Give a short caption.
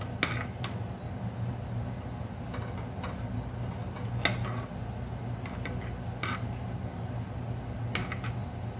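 A metal ladle stirring soup in a pot, scraping and knocking against the pot's sides a dozen or so times, to keep the cornstarch that thickens it from clumping. A steady low hum runs underneath.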